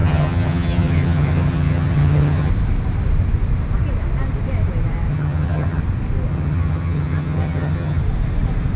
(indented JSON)
{
  "title": "ZhongYuan Park, Taipei City - Elderly chatting",
  "date": "2014-02-17 16:06:00",
  "description": "Afternoon sitting in the park, Traffic Sound, Sunny weather, Community-based park, Elderly chatting\nBinaural recordings, Please turn up the volume a little\nZoom H4n+ Soundman OKM II",
  "latitude": "25.06",
  "longitude": "121.53",
  "timezone": "Asia/Taipei"
}